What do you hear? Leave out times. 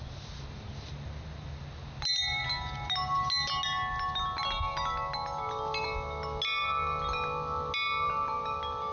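Large tubular wind chime with long metal tubes rung by the wind.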